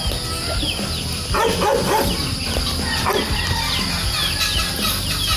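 Chickens clucking, loudest in a quick run of three calls about a second in, over a steady high-pitched drone.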